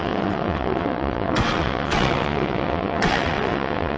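Forging hammer striking a red-hot anchor chain link: five heavy blows at uneven intervals, over a loud, steady din of running machinery.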